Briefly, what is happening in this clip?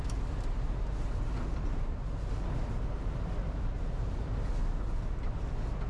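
Cab interior of a MAN TGX lorry cruising on a wet motorway: a steady low drone from the diesel engine and the tyres on the wet road.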